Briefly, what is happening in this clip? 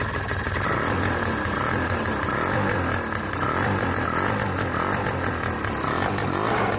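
Peugeot Zenith scooter's small two-stroke engine running, revved up and down several times so its pitch rises and falls between steadier idling.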